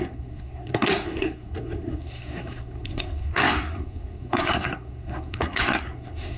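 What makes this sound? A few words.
packaging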